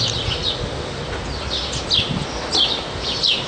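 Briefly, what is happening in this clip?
Small birds chirping.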